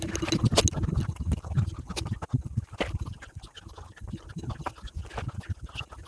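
Irregular low thumps and sharp crackling clicks of footsteps and rustling on a forest dirt track, with the knocks and rubbing of a handheld camera moving quickly.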